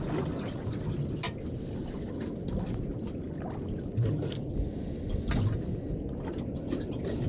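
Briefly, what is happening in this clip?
Water lapping and trickling against the hull of a small metal boat drifting on the sea, with scattered short knocks and clicks of gear being handled on board.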